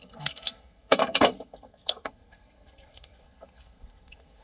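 Scattered clicks and knocks of hands working plastic hose fittings and connectors in a car's engine bay. A louder cluster of rattling knocks comes about a second in.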